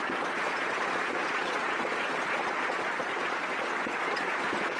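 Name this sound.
audience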